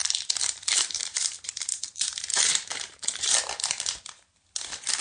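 Foil Yu-Gi-Oh! Dawn of Majesty booster pack wrapper crinkling in the hands and being torn open, in a run of rustling bursts. There is a short pause about four seconds in, then one more burst.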